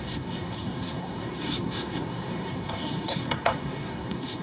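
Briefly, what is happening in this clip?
Barbecue sauce being brushed onto ribs on a smoker's wire rack: soft brushing with a few light metal clicks and knocks.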